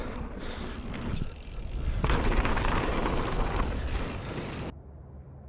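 Mountain bike being ridden over dirt: tyre rumble and rushing noise, heaviest for a couple of seconds in the middle, then dropping off suddenly about five seconds in to a quieter, duller hum.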